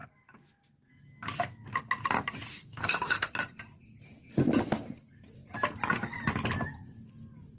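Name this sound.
wooden sticks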